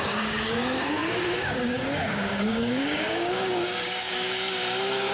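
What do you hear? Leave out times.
BMW E46 drift cars revving hard while sliding, the engine pitch swinging rapidly up and down as the throttle is worked, over the constant hiss and screech of spinning tyres.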